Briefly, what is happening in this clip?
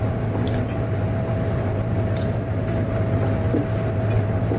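Fingers squishing and mixing rice with chicken curry on a steel plate, with a few light clicks against the plate. A faint steady hum runs underneath.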